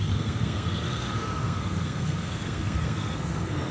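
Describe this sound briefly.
Busy city street traffic heard from a moving vehicle: a steady rumble of engines and road noise.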